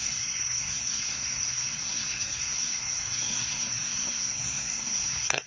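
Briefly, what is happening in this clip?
A steady chorus of night insects, crickets and the like, trilling high and unbroken.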